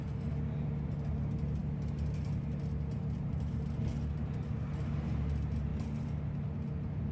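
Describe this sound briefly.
Steady engine and road drone of a moving bus heard from inside the cabin, with a constant low hum.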